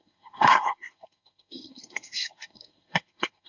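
A trading card being slid into a plastic penny sleeve and rigid top loader by hand: light plastic rustling, a knock about half a second in, and three sharp clicks near the end.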